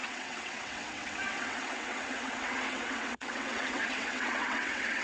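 Steady outdoor background hiss, cut by a very brief dropout about midway, with a couple of faint clicks near the end.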